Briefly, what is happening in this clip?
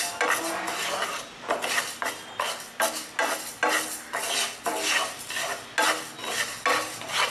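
A spatula stirring dry moong dal around a nonstick frying pan in quick, repeated scraping strokes, the grains rattling on the pan.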